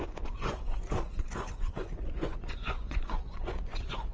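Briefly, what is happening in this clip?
Ice being crunched and chewed in the mouth: a dense, irregular run of sharp cracking crunches.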